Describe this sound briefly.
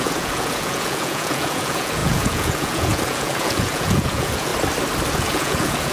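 Glacial meltwater stream running over rocks, a steady rush of water.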